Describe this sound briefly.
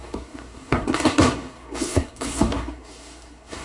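Cardboard shipping box being handled and opened: a string of scrapes, rustles and knocks of cardboard as the box is shifted and its flaps pulled open.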